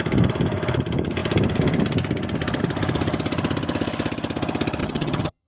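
A small outrigger fishing boat's engine running steadily underway, a fast even chugging. Water rushes along the hull and outrigger beneath it. The sound cuts off abruptly near the end.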